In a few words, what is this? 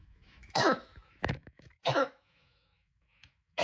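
cough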